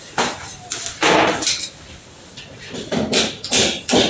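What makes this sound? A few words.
tool handling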